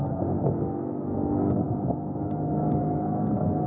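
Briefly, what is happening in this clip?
Boat motor running steadily while the boat is underway.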